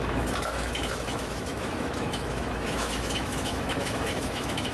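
Dense crinkling and crackling of a drink being grabbed and handled, many small irregular clicks over a steady low hum.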